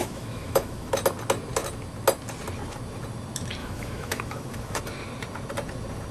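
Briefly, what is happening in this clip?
Irregular light metallic clicks and taps of a screwdriver against the screw and aluminum memory-bay cover plate of an iMac. The loose plate is being nudged into place and its screw started.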